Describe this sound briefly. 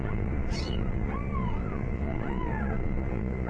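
Young kittens mewing.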